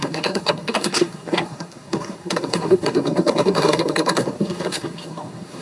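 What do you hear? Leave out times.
Screwdriver loosening the screws on a switching power supply's screw terminal block, with many small metallic clicks, scrapes and rattles as the wire connectors come off.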